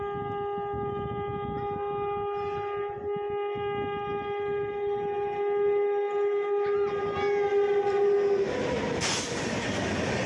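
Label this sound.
train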